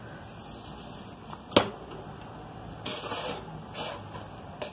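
Soft rustling of etamine cloth being folded and handled by hand, with one sharp tap a little under two seconds in.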